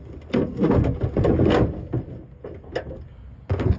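Knocks, clunks and scraping as a 1999 Ford Mustang's tilt-forward hood is unlatched and raised by hand, with one sharp knock near the end.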